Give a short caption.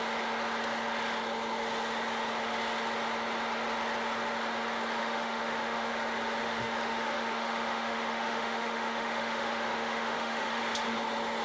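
Hot-air popcorn popper running as a coffee roaster, its fan motor making a steady hum and whoosh with green beans in the chamber.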